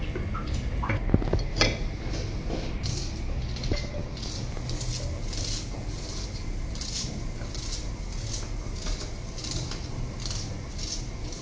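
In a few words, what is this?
knife cutting onion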